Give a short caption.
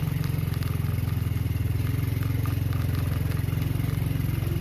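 Small motorcycle engine running at a low, steady speed while riding slowly over a rough, rocky gravel track, with scattered clicks and rattles from the stones and the bike.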